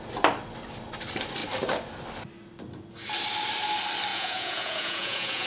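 A few light knocks and clicks as a bamboo steamer is lifted off a pegboard hook. Then, after a short pause, tap water runs steadily into a metal pot, a loud even rush.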